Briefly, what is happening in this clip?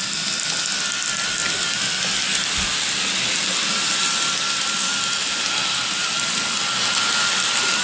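N scale model train (Atlas ALP-45DP locomotive pulling multilevel coaches) running on model track: a steady rattle of small wheels on the rails with a faint wavering motor whine.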